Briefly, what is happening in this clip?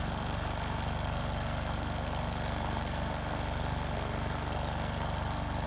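Yanmar L60 single-cylinder air-cooled diesel engine running on test at a lower speed.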